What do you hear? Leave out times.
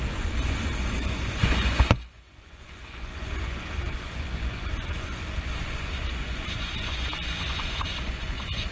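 Honda CB motorcycle riding at road speed: a steady engine rumble under wind noise on the onboard microphone.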